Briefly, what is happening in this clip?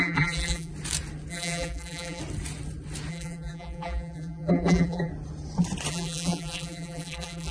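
Plastic cling film being peeled off rolled-out tart dough and handled, crinkling and crackling.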